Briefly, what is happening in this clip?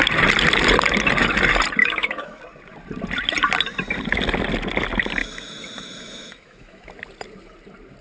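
Scuba diver breathing through a regulator underwater.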